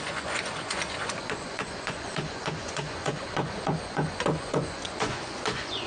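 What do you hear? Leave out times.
A hatchet used as a hammer, knocking wood on wood.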